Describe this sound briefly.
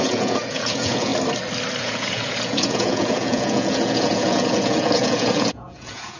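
Kitchen faucet running water, first splashing into a stainless steel sink.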